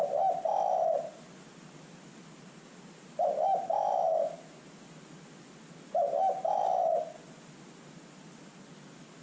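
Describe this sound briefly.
Spotted dove (tekukur) cooing.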